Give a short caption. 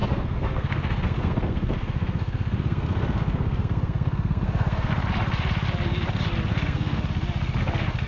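Motorcycle engine running steadily while riding, a continuous low drone of fast, even firing pulses.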